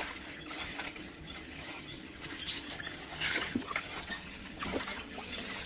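Steady high-pitched chirring of night insects, with footsteps and rustling through grass. Two brief falling sounds come about a second apart, a little after halfway.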